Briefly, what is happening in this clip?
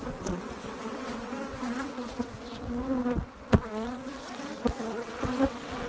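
Honeybees swarming out of an open hive, a dense steady buzz with single bees flying close past and their pitch rising and falling. The bees are very cross at having their hive opened.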